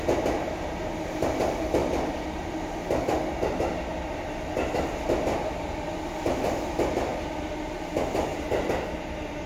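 E233 series electric train passing through a station without stopping, its wheels clattering over rail joints. The clicks come in clusters about every one and a half seconds over a steady running rumble.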